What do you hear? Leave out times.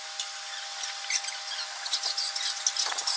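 Short scrapes and taps of a ceramic wall tile being pressed and worked into wet cement mortar by hand, a few times, over a steady faint hum and scattered high squeaks.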